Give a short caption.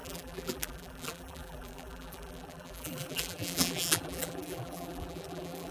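Small clicks and scrapes of an antenna fitting being pushed and turned by hand in a freshly drilled hole in a car's sheet-metal body panel, to check the fit.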